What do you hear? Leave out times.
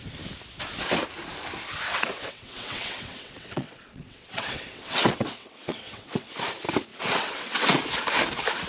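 Shovel digging and scraping through snow and slush in irregular strokes, clearing it from in front of a snowmobile's track that is stuck in slush.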